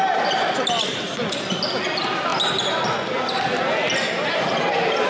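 A basketball dribbled on a hardwood gym court, with the voices of players and spectators throughout.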